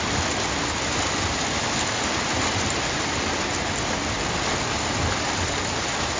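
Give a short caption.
Steady rain falling.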